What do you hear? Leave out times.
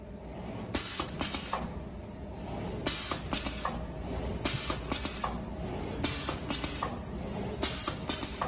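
Automatic plastic hanger bag making machine running.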